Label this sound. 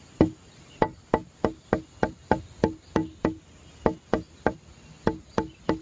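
scissors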